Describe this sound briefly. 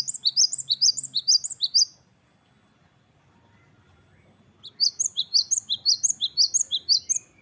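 Cinereous tit (gelatik batu) singing.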